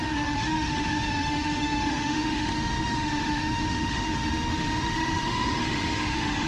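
GEPRC CineLog 6S FPV drone's motors and propellers whining at a nearly steady pitch, throttle held almost constant.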